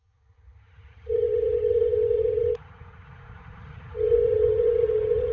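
Telephone ringback tone heard down the line: two long beeps on one steady pitch, each about a second and a half, each cut off with a click, over a low rumbling line hiss that fades in at the start.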